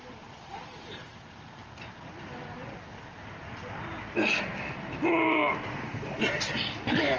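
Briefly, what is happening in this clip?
Two men straining in an arm-wrestling bout.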